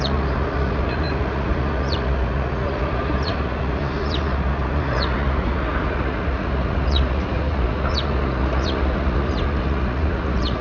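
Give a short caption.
Steady distant shipyard machinery hum.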